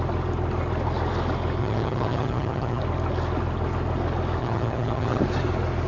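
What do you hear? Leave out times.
An old wooden fishing boat's engine running steadily under way, with water washing past the hull.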